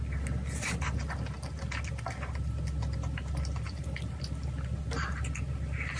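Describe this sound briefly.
Close-miked chewing of spicy tteokbokki with glass noodles, with scattered light clicks of a spoon on a small bowl.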